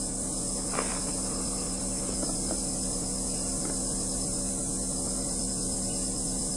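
A steady, high-pitched chorus of tropical insects.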